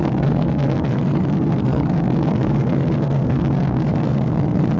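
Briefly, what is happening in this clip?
Steady cabin noise of a jet airliner on descent: engine and airflow noise heard from inside the cabin, a constant low drone.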